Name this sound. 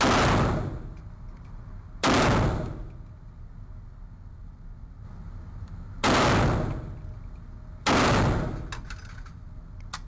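rifle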